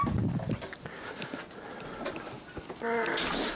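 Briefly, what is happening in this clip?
An interior door's knob is turned and the door is opened and pulled shut.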